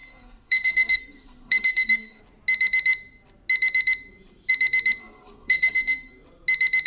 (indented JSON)
{
  "title": "bonifazius, bürknerstr. - Quartzwecker",
  "date": "2008-12-04 16:10:00",
  "description": "Quartzwecker mit Standard-Beep / quart clock with standard beep",
  "latitude": "52.49",
  "longitude": "13.43",
  "altitude": "50",
  "timezone": "Europe/Berlin"
}